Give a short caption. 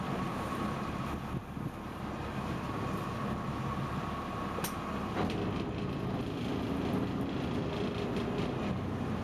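Sportfishing boat's engine running steadily with a low, rapid throb.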